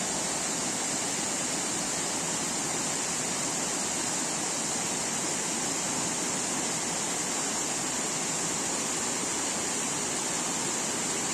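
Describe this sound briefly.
Creek water rushing steadily over rocky rapids, an even, unbroken rush of white water.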